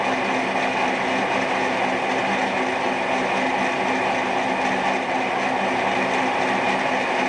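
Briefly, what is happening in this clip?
Milling machine running steadily with a continuous hum, its tilted cutter taking a cut in steel while the rotary table turns the work to form a spherical socket.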